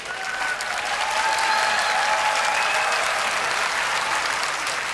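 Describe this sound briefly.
Arena audience applauding and cheering.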